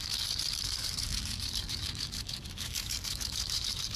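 Handheld rattle shaken quickly and steadily close to a binaural dummy-head microphone, a fast even clatter of about ten shakes a second. It is carried from one side of the head to the other, so the sound travels from left to right.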